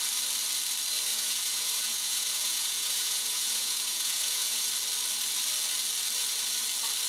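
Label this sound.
room tone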